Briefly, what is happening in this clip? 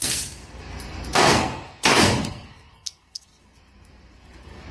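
A string of about a dozen 12-gauge slug shots from semi-automatic bullpup shotguns, each a sharp bang with a short echoing tail, fired singly and in quick pairs as the actions cycle.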